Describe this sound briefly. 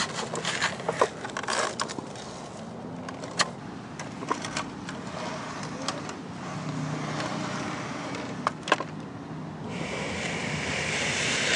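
Scattered clicks and knocks of a Tonka steel toy backhoe being worked by hand, its shovel arm moving and sand pouring from the shovel.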